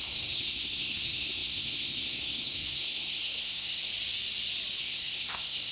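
Loud, steady high-pitched insect drone from the surrounding vegetation, with a low rumble under it that stops about two and a half seconds in and a couple of short chirps.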